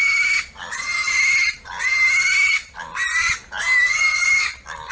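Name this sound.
pig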